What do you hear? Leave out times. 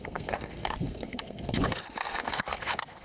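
Nylon parachute canopy fabric rustling and crinkling close to the microphone in many irregular snaps as the collapsed canopy is handled after landing.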